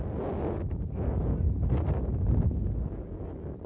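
Wind buffeting a phone's microphone: a loud low rumble that swells and fades in gusts.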